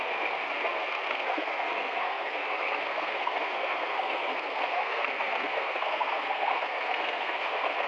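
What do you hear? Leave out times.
Small rocky woodland stream running over stones in little cascades, with a steady gurgling rush of water.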